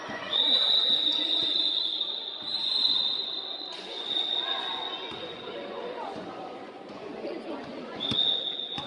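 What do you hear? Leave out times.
Basketball being dribbled and bounced on a hard indoor court during a game, with players' and spectators' voices over it, echoing in a large hall.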